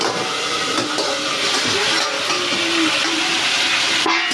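Food sizzling in hot oil in a steel kadai while a metal spatula stirs and scrapes it, with one sharp knock of the spatula about four seconds in.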